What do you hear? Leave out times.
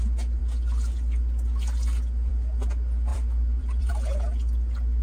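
Water dripping and squelching from a soaked cloth rag as it is squeezed and packed around a Mauser rifle bolt in a vise, in irregular drips and squishes. A steady low hum runs underneath.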